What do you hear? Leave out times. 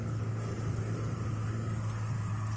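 Car engine running steadily under load while driving up a snow-covered dirt track, heard from inside the cabin as a constant low drone with road noise from the tyres.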